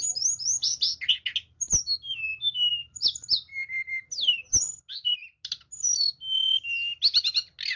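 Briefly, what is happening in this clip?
Male hill blue flycatcher singing.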